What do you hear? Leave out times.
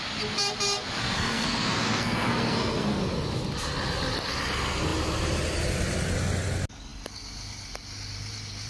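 Lorry engines running as trucks pass.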